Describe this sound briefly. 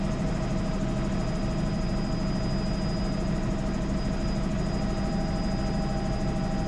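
A helicopter in flight, heard from inside the cabin: the engine and rotor make a loud, steady drone with a thin, high whine over it.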